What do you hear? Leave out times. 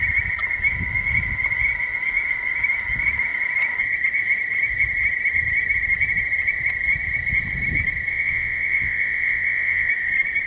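Dense chorus of frogs calling at a pond at night, a steady high-pitched trilling with no break.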